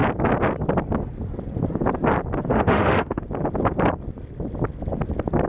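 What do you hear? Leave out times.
Wind buffeting the microphone of a camera on a moving bicycle: a loud, irregular rumble that surges and eases in gusts.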